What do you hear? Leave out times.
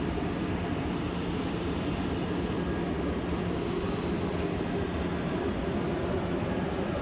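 Vögele Super 2100 tracked asphalt paver running steadily while it lays asphalt: a continuous loud diesel machine drone with a low, even hum.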